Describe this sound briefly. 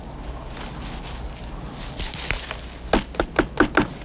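Scattered light clicks, taps and brief rustles of hands handling small metal tools, a spoon, jars and a stuffed bird on a cluttered workbench.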